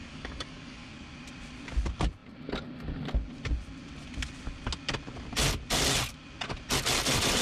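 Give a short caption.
Small clicks and knocks of metal parts and wiring being handled while an electric power steering motor is fitted to the steering column under a car's dashboard, over a steady low hum.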